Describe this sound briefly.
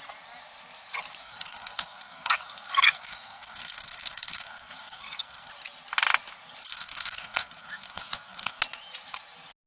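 Scattered metallic clicks, taps and rattles of a foot-pump air gun being handled and taken apart by hand.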